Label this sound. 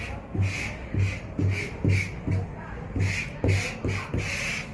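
marker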